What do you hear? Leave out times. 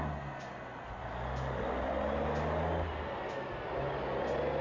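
Peterbilt 359's Caterpillar diesel pulling away under load, the engine note stepping up and dropping back again and again as it works up through the gears.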